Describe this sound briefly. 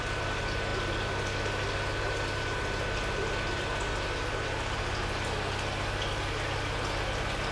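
Aquarium filter and water pump running steadily, water trickling and splashing in the tank, with a low steady hum underneath.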